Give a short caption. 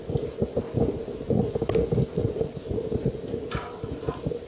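Rolled paper weaving tubes being handled and twined by hand: soft rustling and small irregular taps and clicks of the tubes against the wooden weaving loom.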